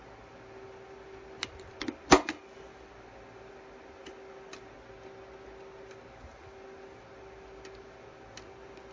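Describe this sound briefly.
Spring-loaded impact punch-down tool snapping Cat 5 wires onto the clips of a 66 telephone punch-down block.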